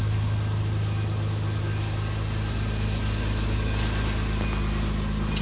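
2006 Hyundai Santa Fe's 2.7-litre V6 idling steadily.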